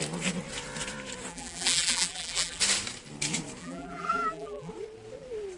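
Street cats meowing around their food, with a drawn-out meow that falls in pitch near the end. A run of sharp crackling clicks comes about one and a half seconds in.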